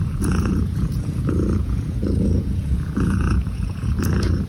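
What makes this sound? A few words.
cat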